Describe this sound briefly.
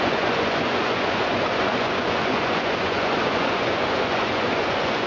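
Mountain stream pouring down a small cascade over boulders: a steady, unbroken rush of falling and splashing water.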